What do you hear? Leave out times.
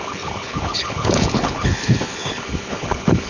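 Prusa i3 MK3 3D printer's stepper motors running with a faint steady whine as the print head moves for the first-layer calibration line, with scattered soft clicks and knocks.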